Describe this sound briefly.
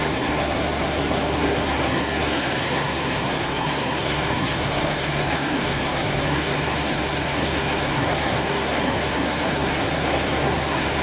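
Sawmill band saw and its drive engine running steadily, a constant low hum under a dense rushing noise.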